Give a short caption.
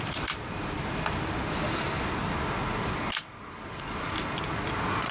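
Minolta XG-M 35mm SLR's shutter, mirror and lens aperture mechanism working: a series of sharp mechanical clicks.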